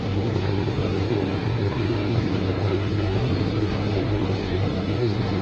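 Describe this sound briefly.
Diesel locomotive No. 4514 and its express train standing at the platform, engines idling with a steady low hum.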